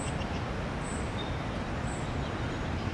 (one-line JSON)
{"title": "Stinson beach birds, CA", "description": "a number of birds calling at a small lagoon behind the beach", "latitude": "37.90", "longitude": "-122.64", "altitude": "5", "timezone": "Europe/Tallinn"}